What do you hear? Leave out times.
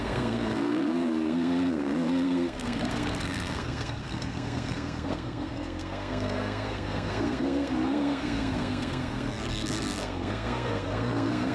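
Motocross bike engine heard up close from the rider's onboard camera, revving up and dropping off again and again as the throttle is opened and shut through the corners.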